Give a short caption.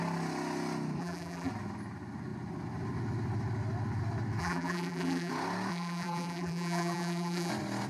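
Small-block Chevy V8 of a mud-bogging pickup running at high revs under heavy load as it pushes through deep mud and water.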